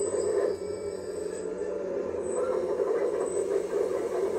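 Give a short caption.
Kabolite 336 hydraulic RC excavator running, its pump giving a steady whine and hum while the boom, arm and upper body move.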